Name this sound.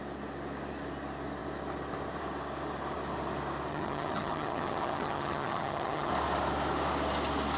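miniature train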